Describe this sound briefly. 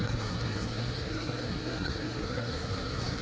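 Toy RC monster truck driving over pavement, heard from a camera mounted on it: a steady whine from its motor and gears over a loud rumble of the tyres and chassis on the concrete.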